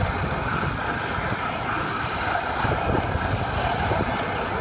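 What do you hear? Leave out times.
Down-the-hole rock-drill hammer percussing into rock on a skid-steer-mounted MO57 drill: rapid hammering under a steady rush of compressed air blowing cuttings out of the hole, with engine noise underneath.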